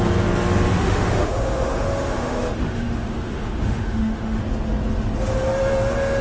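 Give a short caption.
In-cabin sound of a BMW E46 M3's S54 3.2-litre straight-six racing engine at high revs under full throttle.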